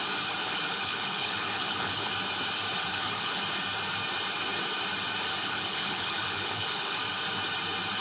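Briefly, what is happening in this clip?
CNC router spindle running and its bit cutting into a turning Styrofoam (EPS) block: a steady, even, hissing machine noise with no let-up.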